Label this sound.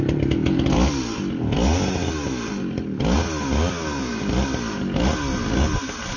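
chainsaw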